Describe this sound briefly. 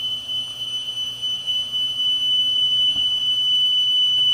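A 3 kHz test tone played from a tape on a Pioneer CT-F500 cassette deck fitted with a new drive belt: one steady high-pitched tone, listened to for wow and flutter from the tape drive.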